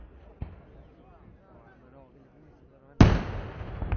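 Daytime firework burst high in the air: a faint pop about half a second in, then one very loud bang near the end that dies away in a trailing echo. Crowd chatter runs underneath.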